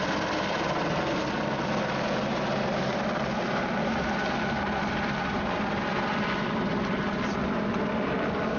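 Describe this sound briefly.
A loud, steady mechanical drone that holds without a break, with the character of an engine or rotor.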